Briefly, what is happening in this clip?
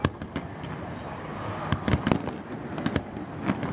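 Fireworks display: shells bursting in a rapid, irregular string of sharp bangs and crackles, over a continuous rumbling haze of overlapping reports.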